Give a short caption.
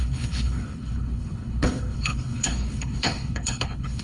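Wrench and hand working a rusted steel linkage on an old Hyster forklift that has just begun to turn: irregular metal clinks, taps and scrapes, over a low steady hum.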